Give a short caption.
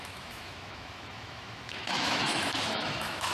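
Table tennis ball clicking off rackets and the table in quick rallies, with a ringing echo after the harder hits.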